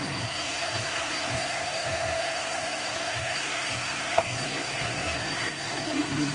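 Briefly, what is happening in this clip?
Corded upright vacuum cleaner running steadily on carpet: a constant motor whine over a rushing of air.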